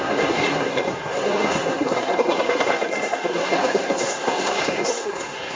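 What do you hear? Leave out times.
Diesel passenger trains rushing past at speed, the rumble and clatter of wheels on rails.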